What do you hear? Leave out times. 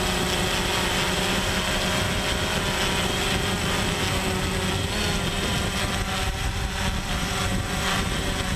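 DJI Phantom quadcopter's motors and propellers running, heard up close from the drone's own camera.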